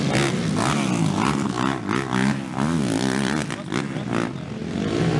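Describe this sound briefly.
Racing ATV engines revving around a motocross track, their pitch rising and falling again and again as riders throttle on and off through the turns and jumps.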